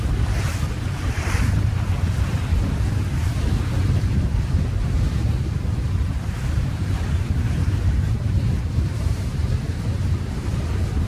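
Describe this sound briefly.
Wind buffeting the microphone with a heavy rumble, over water rushing past and slapping against the hull of a small trailer-sailer yacht under sail in a choppy sea.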